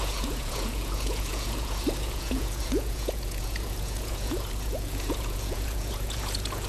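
Water gurgling and lapping against a boat hull in short, irregular rising plops, over a steady low hum.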